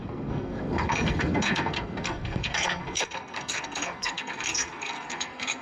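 Metal clicking and clinking of hand tools working a stainless rigging fitting on a sailboat stay as it is unscrewed, the clicks coming in quick, uneven runs.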